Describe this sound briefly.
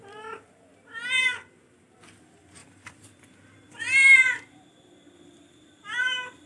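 Kittens meowing repeatedly.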